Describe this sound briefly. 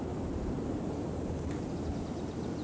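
Steady outdoor ambience.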